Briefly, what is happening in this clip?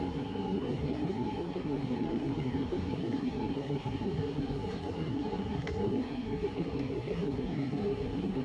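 Airbus A320 cabin noise from a window seat over the wing, on the descent: a steady rush of airflow and engine noise with two steady hums, one low and one higher.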